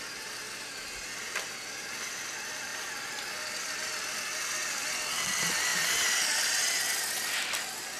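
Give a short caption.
LEGO Power Functions M motors and the geared-down drive train of a motorized model truck whirring with a high thin tone as it drives.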